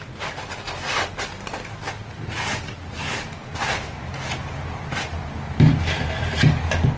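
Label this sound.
paper towel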